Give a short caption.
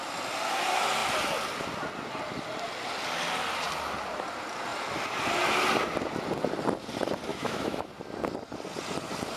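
Road noise of a moving bus in town traffic, swelling and fading several times as it drives and other vehicles pass.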